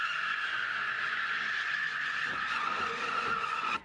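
A sports car's tyres squealing in one long, steady skid as the car drifts on a concrete floor. The squeal cuts off suddenly near the end.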